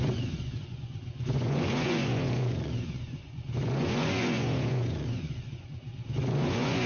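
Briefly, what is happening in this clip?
Yamaha Dragstar 1100's air-cooled V-twin engine idling steadily on a stationary bike.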